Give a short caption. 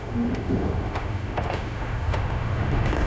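Small clicks of a screw being driven into an Epson L120 printer's plastic housing.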